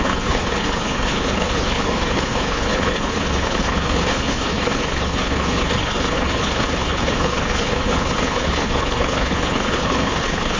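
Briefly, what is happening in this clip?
Off-road vehicle's engine idling steadily while the vehicle stands still.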